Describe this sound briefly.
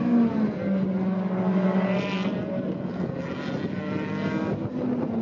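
BMW BTCC touring car's engine running and revving as the spun car pulls away across the grass, its pitch rising and falling several times.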